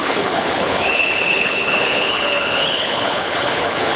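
Swimming-pool din of freestyle swimmers splashing and crowd noise in an indoor pool hall. About a second in, a high, steady whistle cuts through for about two seconds, rising slightly at its end.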